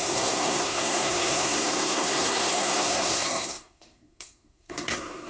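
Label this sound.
coffee machine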